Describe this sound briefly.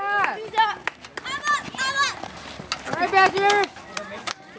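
High-pitched children's voices calling out and chattering in short bursts, with scattered sharp clicks in between.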